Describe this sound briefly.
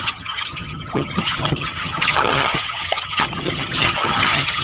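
Sea water sloshing and splashing against the hull of a small wooden outrigger boat, with scattered light clicks and knocks.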